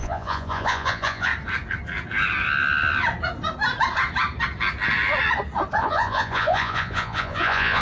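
Shrill, choppy laughter and squealing from a voice, in quick short pulses with a held high squeal about two and a half seconds in.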